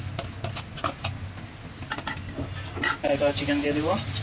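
A spatula and spoon knock and scrape against a non-stick frying pan as chopped onions and green chillies are tipped into the oil. About three seconds in, the oil starts sizzling.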